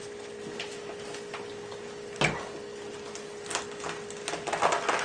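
Mink pelt being pulled and peeled inside out off the carcass: soft, wet squishing and crackling that gets busier in the last second or two, with one sharp click about two and a half seconds in. A faint steady hum sits underneath.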